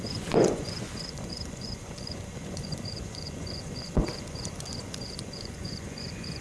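Cricket chirping steadily at about three to four chirps a second, broken by two sharp thumps about three and a half seconds apart; the first comes as a chant book is snapped shut.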